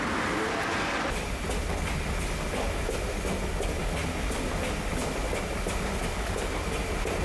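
Train running on rails: a steady low rumble with repeated sharp clicks of the wheels over the rail joints. It cuts in abruptly about a second in, replacing a brief stretch of hissing noise.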